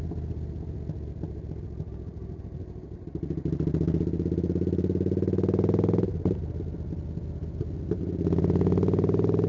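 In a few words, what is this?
motorcycle engine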